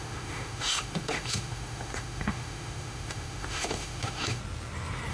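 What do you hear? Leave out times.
Glossy laminated tarot cards handled one at a time: a series of faint, soft clicks and slides of cardstock, irregularly spaced, over a very quiet background.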